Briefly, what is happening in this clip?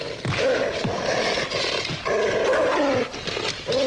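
A dog growling in repeated rough bursts, with short breaks between them.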